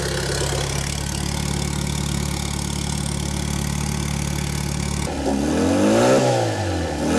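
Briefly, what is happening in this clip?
Turbocharged Škoda Felicia 1.3 pushrod four-cylinder on its first start with the turbo fitted, running on an open, unfinished exhaust. It runs briefly and goes quiet.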